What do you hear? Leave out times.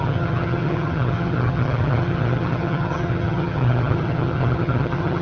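Steady hum inside an MTR Airport Express A-Train car standing at a platform, from the train's onboard equipment and ventilation. It is a constant low drone with a fainter higher tone that keeps breaking off and returning.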